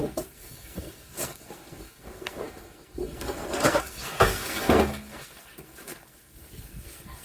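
Plastic drum being scrubbed and handled, with scattered knocks and rubbing on the plastic, then a louder cluster of thumps and scraping about three and a half to four and a half seconds in as the drum is tipped upright.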